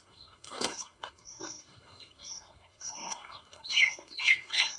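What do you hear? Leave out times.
Close-up sounds of chewing rice and curry eaten by hand, with wet mouth clicks.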